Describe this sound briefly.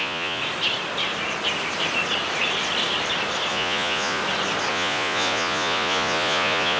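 Many small birds chirping in quick, overlapping calls over a steady outdoor background hiss.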